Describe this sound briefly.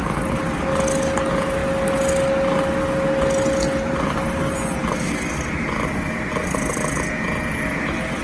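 Long-haired tabby cat purring steadily, a low continuous rumble.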